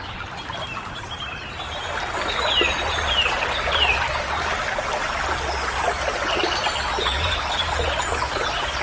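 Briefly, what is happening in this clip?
Woodland birds singing in many short chirping phrases over a shallow stream trickling and babbling.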